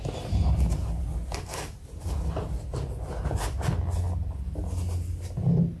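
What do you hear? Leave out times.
Gloved hands handling a coated-canvas cosmetic pouch and working a fabric liner into it.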